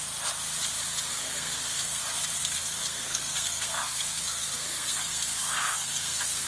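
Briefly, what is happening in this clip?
Pressure-washer spray hissing as it rinses cedar shingles, over the steady hum of the pressure washer's engine.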